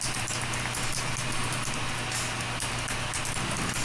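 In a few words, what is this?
computer keyboard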